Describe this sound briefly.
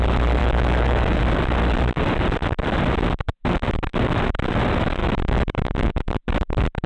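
Loud, steady static hiss from an analog FPV video receiver's recording.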